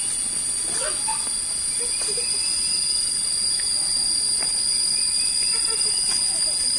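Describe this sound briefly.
Steady, high-pitched insect chorus droning without a break, with faint voices talking underneath.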